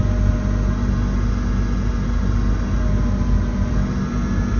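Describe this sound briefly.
Steady low electrical hum with a faint hiss from a desktop computer rebooting.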